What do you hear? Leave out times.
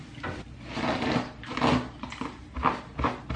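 A hairbrush drawn through long wet hair in a run of short, uneven rustling strokes.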